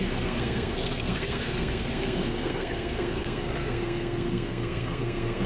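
Water pouring steadily out of a freshly unplugged ice bin drain line and splashing across a tiled floor to a floor drain: the backed-up water from a Follett ice bin whose drain line had been pinched shut is draining away.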